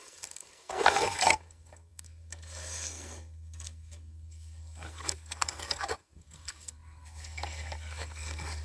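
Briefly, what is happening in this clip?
Steel trowel scraping wet cement mortar across a cinder-block wall in several uneven strokes.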